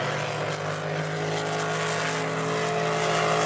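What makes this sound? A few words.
powerboat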